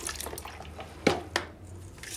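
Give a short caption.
Milk poured from a carton into a mixing bowl.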